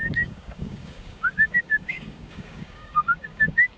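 Short, clear whistled notes in three little phrases, each note sliding quickly up and then holding, like a simple whistled tune, over a low rumble.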